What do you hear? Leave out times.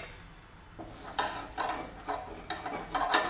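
Utensil and pan sounds on a tava while a jowar bhakri cooks.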